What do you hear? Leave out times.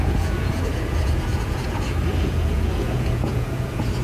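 Marker pen writing on a whiteboard: faint strokes and small taps as a line of notes is written.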